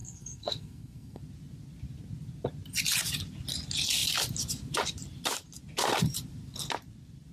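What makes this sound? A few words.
dry leaves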